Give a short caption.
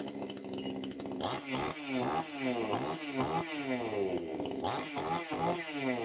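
Two-stroke chainsaw with its bar and chain removed, running and being revved up and down again and again, the engine pitch rising and falling in quick blips.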